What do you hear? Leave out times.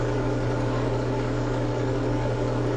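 Drill press running with its twist drill cutting a clearance hole through a metal bar held in a drill-press vise: a steady motor hum under the scraping noise of the cut.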